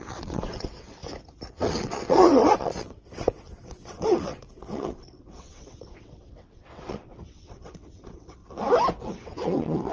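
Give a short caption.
A fabric zipper pulled in several short runs, among the rustling of clothes being handled and packed into a packing cube.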